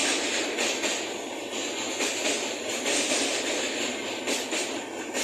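Passenger train coaches rolling past at speed: a steady rushing rumble of steel wheels on rail, with repeated clacks as the wheels cross rail joints.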